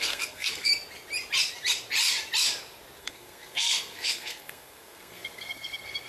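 Birds calling: a string of short, harsh chirps and squawks, then a quick run of repeated pitched notes near the end.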